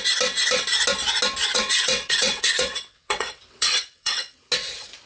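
Metal spoon stirring boiling-down cola syrup in a stainless steel saucepan, clinking and scraping against the pan about five times a second. Near the middle the stirring stops, and three separate knocks of the spoon on the pan follow.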